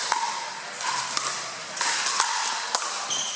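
Pickleball rally: paddles striking the hard plastic ball, giving sharp separate pocks about once or twice a second, over a murmur of voices in a large hall.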